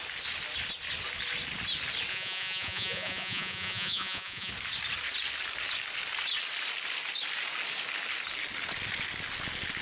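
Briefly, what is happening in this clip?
A chorus of small birds chirping in the trees.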